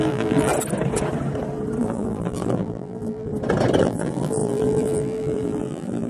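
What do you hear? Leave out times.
Skid steer running and driving over a dirt site, its engine giving a steady whine.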